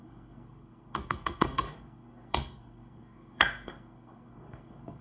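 Plastic measuring cup tapped against a plastic funnel on a glass jar to knock the flour through: a quick run of about five light taps, then two single knocks, the loudest about two thirds of the way in, with a few faint ticks near the end.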